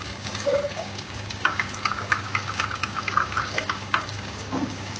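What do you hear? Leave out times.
Steel spoon stirring and scraping against a ceramic bowl in rapid, irregular clinks, mixing cornflour and water into a thin slurry.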